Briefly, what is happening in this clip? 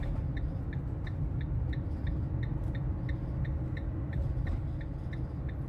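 Car driving along a city street, heard from inside the cabin: a steady low road and engine rumble.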